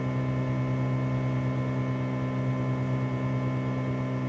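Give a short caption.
Steady electrical mains hum with a buzzy stack of overtones, unchanging throughout.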